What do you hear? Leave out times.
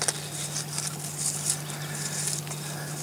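Rustling and crackling of dry nest vegetation and eggshell fragments being handled close to the microphone as a loon nest is cleared out by gloved hands, with a few sharp clicks. A steady low electrical hum runs underneath.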